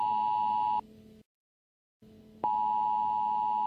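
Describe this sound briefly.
Emergency Alert System broadcast over a car radio, announcing a winter storm warning. It opens with two short, harsh bursts of the SAME header data tones.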